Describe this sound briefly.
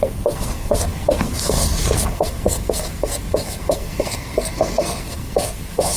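Whiteboard marker writing on a whiteboard.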